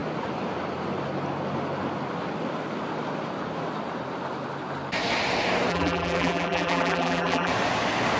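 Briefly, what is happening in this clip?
Pickup truck, a Nissan Frontier, ploughing through deep floodwater on a road: a loud, steady rush of spraying water.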